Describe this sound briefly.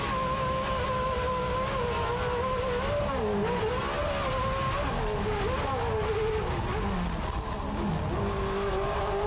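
A 900-horsepower Pro4 short-course off-road race truck's V8 engine at racing speed, heard on board, its revs rising and falling continually with throttle and gear changes.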